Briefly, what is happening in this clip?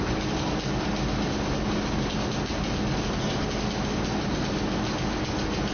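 Electric arc welding running continuously: the arc's steady noise over a steady low hum from the welding equipment.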